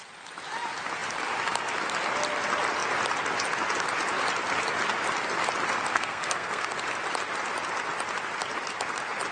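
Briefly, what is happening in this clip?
Audience applauding.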